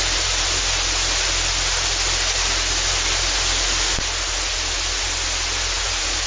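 Loud, steady hiss like white noise or static, with a low hum underneath. A single click comes about four seconds in, and after it the hiss is slightly quieter.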